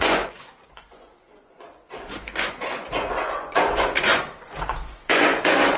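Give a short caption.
Hand-operated sheet-metal shrinker clacking again and again as its lever is pumped, its jaws gripping and shrinking the edge of a steel fender patch panel to curve it. The clacks come in quick runs.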